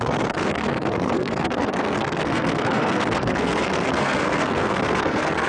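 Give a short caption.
Motorboat running at speed over choppy sea: a steady loud rush of engine, water and wind on the microphone.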